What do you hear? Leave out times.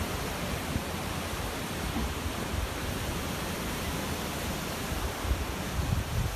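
Rough sea surf breaking in a steady rush of white noise on a sandy beach.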